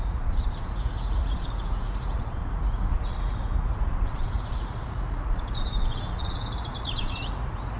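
Outdoor ambience through a Movo VXR10 cardioid video microphone with its dead cat windshield: birds calling in short, high phrases every second or two over a steady low rumble.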